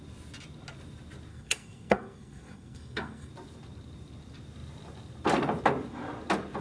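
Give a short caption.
Wooden extension leaf of a dining table being handled: a few sharp knocks as the folded self-storing leaf is lifted and unfolded.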